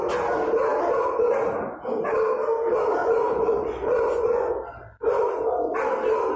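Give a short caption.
Many shelter dogs barking and calling at once, a continuous overlapping din in a hard-walled kennel block, with only brief dips.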